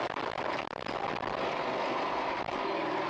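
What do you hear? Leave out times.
Car collision heard from inside a dashcam car.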